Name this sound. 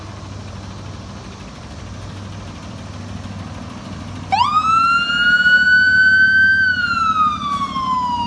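ambulance siren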